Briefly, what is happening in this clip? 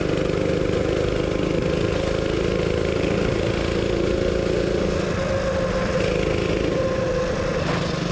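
Realtree RT200 mini bike's small single-cylinder engine, fitted with a custom exhaust, running steadily under throttle while riding.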